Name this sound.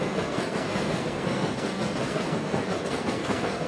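subway train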